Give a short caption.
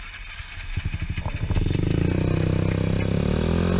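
Motorcycle engine ticking over low.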